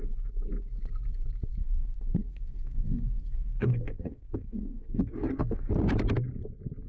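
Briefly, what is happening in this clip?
Underwater sound picked up through a camera housing: a steady low rumble of moving water with gurgling, and sharp knocks and clicks scattered throughout.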